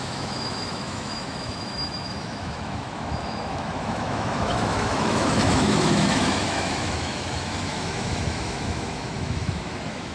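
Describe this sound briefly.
Iveco Urbanway 12 city bus driving past close by and pulling away.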